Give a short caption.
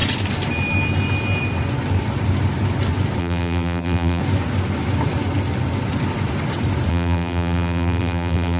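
Steady low background rumble.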